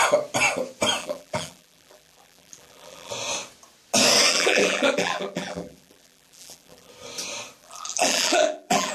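A person coughing hard in fits: a quick run of about five coughs, then one long, rough cough a few seconds later, then another run of coughs near the end. It is a morning cough after a night of heavy beer drinking.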